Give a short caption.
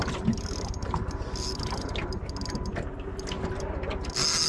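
Spinning reel being wound in quick turns, its gears ticking rapidly, under the load of a hooked fish.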